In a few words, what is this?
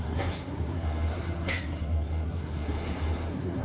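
bread machine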